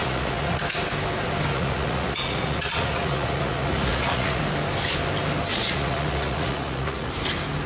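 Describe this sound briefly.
Scattered metal clinks, taps and knocks of a tubular metal trolley frame being fitted together and bolted by hand.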